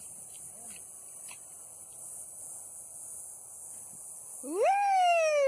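A person lets out one long wordless whoop near the end, rising sharply and then slowly falling in pitch, over a steady high hiss.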